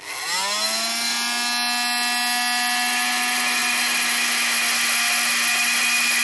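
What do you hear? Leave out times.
Oscillating multi-tool running on speed setting one, its toothed blade cutting into a thick iron pipe.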